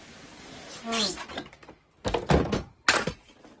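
Cardboard shipping box being opened and handled: scraping and sliding of cardboard, then a sharp thunk as the box is set down on the table.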